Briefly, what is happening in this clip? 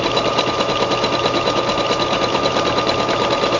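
Domestic electric sewing machine stitching the seam of a ribbed cuff.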